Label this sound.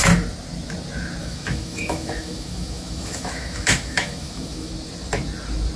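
laptop panel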